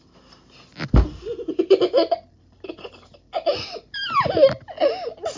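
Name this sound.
child laughter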